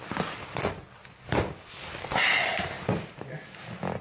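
Joint cracks from a chiropractic toe and foot adjustment: one sharp pop about one and a half seconds in, the loudest sound, among several smaller clicks, followed by a short breathy sound.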